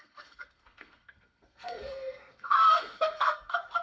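A person laughing in a high, cackling way. Faint giggles come first, then a short squeal about one and a half seconds in, then a loud run of rapid bursts of laughter, about five a second.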